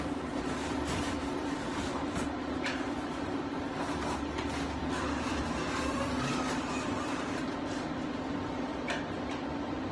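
Tanning bed running: a steady hum from its cooling fans and lamps. A few light knocks sound over it as the canopy is pulled down and closed.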